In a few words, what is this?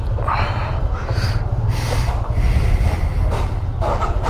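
motorcycle engine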